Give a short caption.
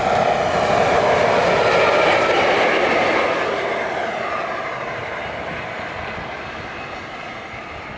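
An electric locomotive running light, with no train behind it, passing at speed.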